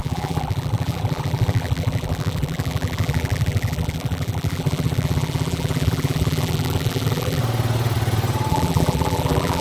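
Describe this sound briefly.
Quad bike engine running steadily while riding along a dirt road, with a higher whine that rises and falls as the speed changes.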